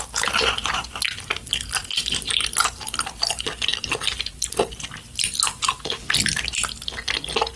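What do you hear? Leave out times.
Close-miked eating of tteokbokki: wet chewing and slurping of rice cakes and glass noodles in sauce, made of quick, irregular mouth clicks and smacks.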